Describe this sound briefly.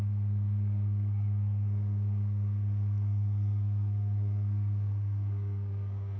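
Bombardier Dash 8 Q400's Pratt & Whitney PW150A turboprop and six-bladed propeller, heard from the cabin right beside the engine: a loud, steady, low propeller drone at takeoff power through the takeoff roll and initial climb.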